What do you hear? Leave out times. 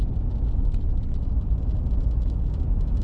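Car driving: a steady low road and engine rumble.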